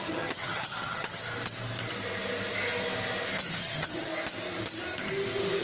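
Hand hammer forging a hot carbon-steel kukri blade on a steel anvil block: sharp metallic blows in two quick runs of about four strikes, with a pause of a couple of seconds between them.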